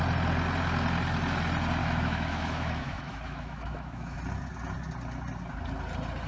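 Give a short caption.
Antonio Carraro TRX9900 compact tractor's diesel engine running steadily as the tractor drives over soft, wet ground.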